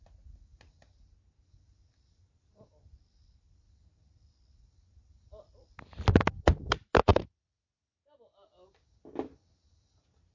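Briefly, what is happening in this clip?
A camera toppling over and clattering onto concrete.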